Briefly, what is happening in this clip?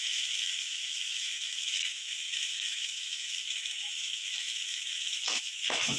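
Semolina halwa sizzling softly in a metal pan on a low flame, a steady faint hiss.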